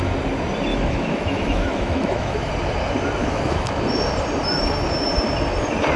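Cable car gondola in motion along its cable: a steady low rumble and hiss, with a faint high whine a little past halfway.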